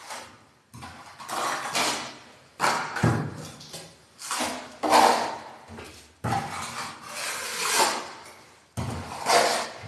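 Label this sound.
plastering trowel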